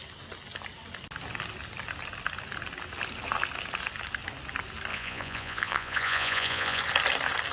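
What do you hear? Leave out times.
Catfish frying in hot oil in a pan, the oil sizzling with a dense crackle.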